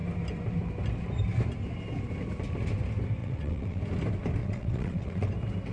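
Auto-rickshaw engine running as it drives, heard from the rear passenger seat: a steady, pulsing low hum with scattered short knocks and rattles.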